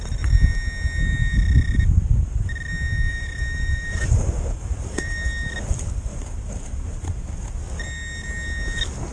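Handheld metal-detecting pinpointer sounding a steady high tone in four spells, the first about two seconds long, then one and a half, a brief one, and about a second near the end, as it is probed into the dug hole: it has found a metal target in the soil. Soil and grass rustle under hand and glove between the tones.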